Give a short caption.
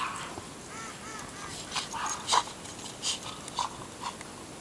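A small dog yapping in short, irregular calls, with a few sharp knocks among them.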